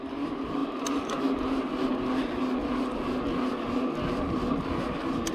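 Rurok Cordillera mountain bike coasting fast down a paved road: a steady rolling hum from the tyres and drivetrain, mixed with wind rushing over the microphone.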